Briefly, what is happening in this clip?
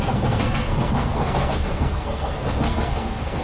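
Running noise of a moving Indian Railways passenger coach heard from its open doorway: a steady rumble of wheels on rail, with irregular sharp clacks as the wheels cross rail joints and points.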